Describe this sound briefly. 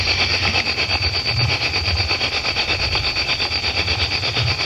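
A chorus of crickets chirping steadily in rapid pulsing trills, with an irregular low rumble underneath.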